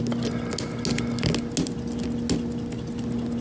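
A pick working the pins inside a pin-tumbler lock cylinder during single-pin picking: a handful of sharp metallic clicks in the first two and a half seconds, over a faint steady hum.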